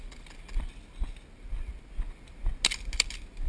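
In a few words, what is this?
footsteps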